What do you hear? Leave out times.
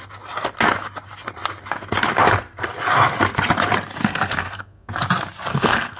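Cardboard coffee-capsule box being torn open by hand.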